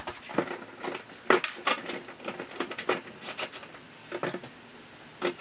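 Irregular clicks and knocks of a hand tool and hardware against the plastic panels of a Keter Westwood storage box being assembled, with a quick run of clicks near the end.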